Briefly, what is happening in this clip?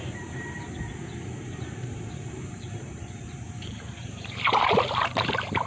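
Water splashing at a rubber inner-tube float.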